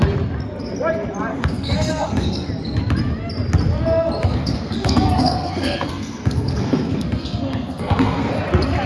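Basketball bouncing on a hardwood court in repeated sharp knocks as players dribble, with spectators' voices calling out over it.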